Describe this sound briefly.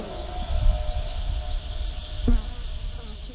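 Steady high chirring of insects.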